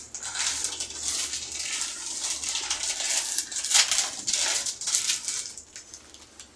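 Dry beans rattling and clicking as fingers sort and slide them around on the table, picking out stones and debris. It fades out near the end.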